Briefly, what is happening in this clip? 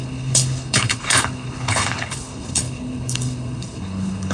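Wood fire crackling, with sharp pops and snaps at irregular moments throughout.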